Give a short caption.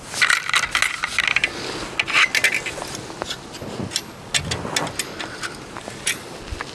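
Agawa Canyon Boreal21 folding bow saw being unfolded and set up.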